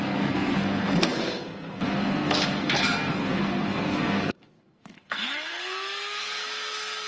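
Electric power tool running with a harsh cutting noise and a steady motor hum, dipping briefly about one and a half seconds in. It stops sharply about four and a half seconds in, and after a short silence its motor spins up with a rising whine, then runs steadily.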